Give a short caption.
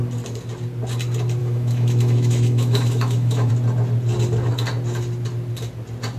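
Small irregular metallic clicks and ticks of an Allen wrench tightening the screws on the top plate of a steel puncture test fixture, over a steady low hum.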